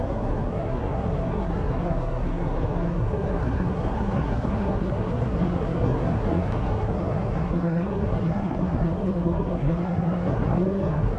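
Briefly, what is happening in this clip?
An engine running steadily under way.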